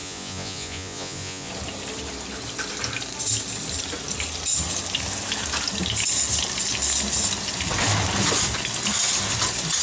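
Plantain slices frying in hot oil in a skillet: a steady sizzle with sharp crackles and spatters that come more often in the second half.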